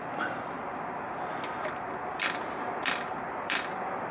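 Red Fin .049 model diesel engine's propeller flicked over by hand four times, about two-thirds of a second apart, each flick a sharp click; the engine does not fire.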